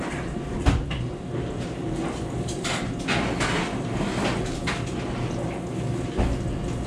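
Oven door opened and a metal baking sheet pulled off the oven rack: a sharp knock about half a second in, then scraping and clicks of metal on metal.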